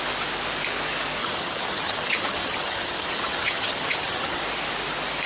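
Scissors snipping through thin fabric strips: about a dozen faint, short snips from about a second in, some in quick pairs.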